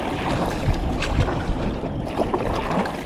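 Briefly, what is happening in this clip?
Steady wind rumble on the microphone and water noise around an inflatable packraft, with scattered small knocks and splashes.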